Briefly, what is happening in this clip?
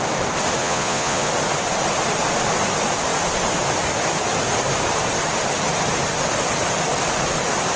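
Waterfall crashing into its plunge pool close by: a loud, steady rush of falling water that does not change.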